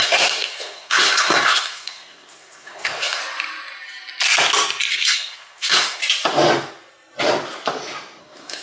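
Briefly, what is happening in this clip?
Small magnetic balls clicking and clattering against one another as they are pulled apart and snapped together by hand.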